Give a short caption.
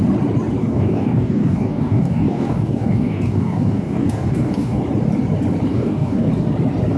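Steady, loud, low-pitched noise of a jet airliner's passenger cabin at cruise altitude: the even mix of engine and airflow noise, unchanging throughout.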